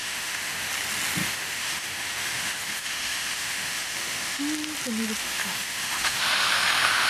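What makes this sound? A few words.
frying steak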